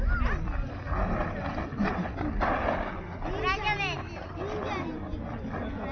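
A few short pitched vocal cries, each rising and falling, the clearest just before the four-second mark, over a noisy outdoor background with a rushing patch in the middle.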